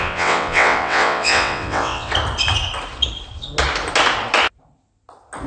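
Table tennis rally: the celluloid-type plastic ball clicks off the bats and ticks on the table in quick succession, each hit echoing in a sports hall. Near five seconds in, the sound cuts out for about half a second, and the hits start again after it.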